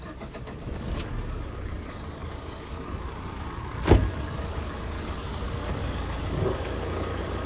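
Fiat Punto's 1.3 Multijet diesel engine being started, a brief rapid clatter as it cranks and catches, then idling steadily. About four seconds in there is a single loud thump, the car door being shut.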